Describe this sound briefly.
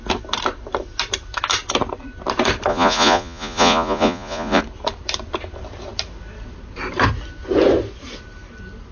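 Irregular clicks, taps and scrapes as the plastic bottom cover of a mechanical Janome sewing machine is put back on and its screws are driven in with a screwdriver, metal tip on screw heads.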